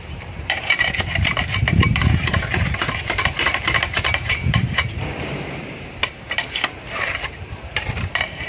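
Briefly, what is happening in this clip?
Kitchen knife scraping and cutting a fish as it is cleaned: long runs of rapid scraping strokes with a few short pauses, and low thuds of handling.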